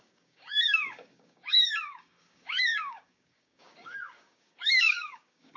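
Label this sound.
kitten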